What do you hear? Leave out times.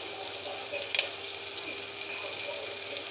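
Whole raw shrimp sizzling in melted butter and garlic in a non-stick wok as more shrimp are laid in.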